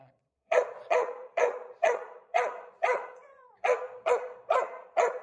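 Samoyed barking repeatedly, about two barks a second after a brief pause, with one falling whine in the middle of the run; it is demand barking to be let out past the plastic wrap stretched across the doorway.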